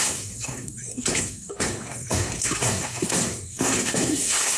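Hands splashing and sloshing in shallow muddy water while groping for fish, in irregular bursts, the loudest at the start and about four and a half seconds in.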